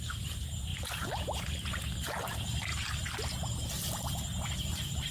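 A spade on a metal pipe handle chopping into a waterlogged mud bank, giving a few short wet squelches and splashes, with water trickling.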